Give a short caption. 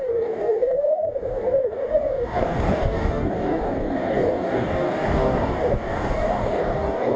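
Off-road 4x4's engine running under load over rough, snowy ground, its pitch wavering up and down with the throttle, under heavy wind buffeting on the microphone.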